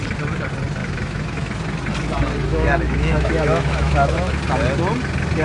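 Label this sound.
van engine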